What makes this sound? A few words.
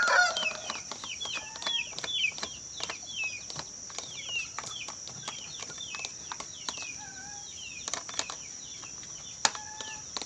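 rooster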